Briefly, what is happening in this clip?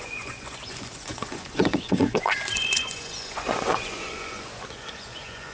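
Sparse handling noises from priming a fertilizer injector's clear plastic suction tube and setting it into a plastic jug.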